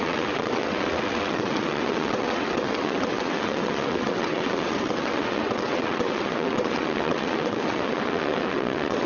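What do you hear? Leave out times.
Many fireworks going off at once: a dense, unbroken crackling din with frequent sharp bangs at irregular intervals.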